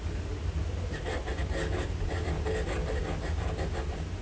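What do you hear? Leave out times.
Fine steel nib of a Waterman Allure Deluxe fountain pen writing on Rhodia dot-pad paper: a run of short, irregular scratching strokes as letters are formed, over a low steady hum.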